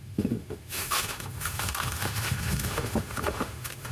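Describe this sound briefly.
Raw pig offal being washed by hand in a basin: water sloshing and trickling as it is rubbed and turned. Small clicks run throughout.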